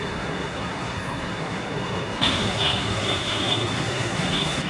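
Steady city street traffic noise from passing cars, autorickshaws and motorbikes. From about halfway, a higher sound made of short, broken high tones joins for about two seconds, then stops shortly before the end.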